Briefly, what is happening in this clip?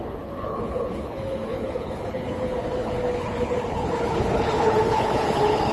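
JR East E233-series Chuo Line electric train pulling into the station and braking. Its traction-motor whine falls slowly in pitch and grows louder as the cars draw alongside.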